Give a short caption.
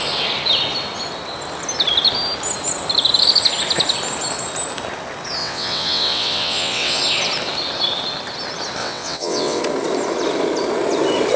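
Songbirds singing in a forest.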